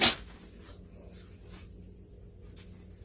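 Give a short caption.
Scattered kitchen handling sounds as cooked bacon is laid onto bread on a wooden cutting board.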